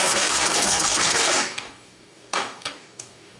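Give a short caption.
Hand-operated plunger food chopper (Slap Chop type) pumped rapidly, its blades clacking down through pickle slices on a cutting board in a fast, even run of strokes.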